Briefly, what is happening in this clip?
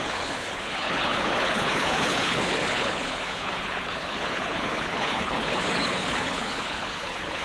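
Wind blowing across the microphone in uneven gusts, over a steady wash of water.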